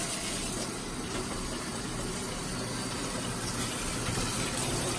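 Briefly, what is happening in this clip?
Kitchen faucet running into a stainless steel sink, the stream splashing over apples in a plastic colander as they are rinsed by hand.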